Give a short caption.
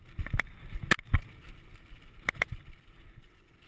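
Mountain bike ridden down a dirt trail.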